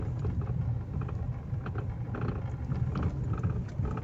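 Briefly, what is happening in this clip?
Car driving over an unpaved dirt and gravel track, heard from inside the cabin: a steady low road rumble with irregular clicks and knocks from stones and ruts under the tyres.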